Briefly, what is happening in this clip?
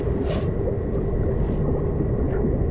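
Designed soundtrack of the media-facade performance.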